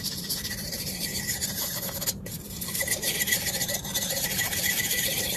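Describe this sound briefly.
Steel kitchen knife blade scraped in repeated strokes across the unglazed ceramic foot ring of an upturned mug, a steady rasping with two brief pauses. The sound is the edge being honed at a very shallow angle, 0 to 5 degrees, to dress a dull blade.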